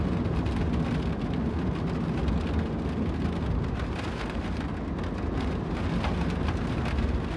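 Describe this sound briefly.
A car driving in the rain: a steady low rumble of road and engine under the hiss of rain.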